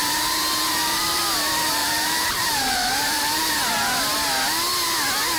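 GEPRC Cinelog 35 FPV quadcopter's motors and propellers whining over a steady hiss, the pitch rising and falling as the throttle changes in flight.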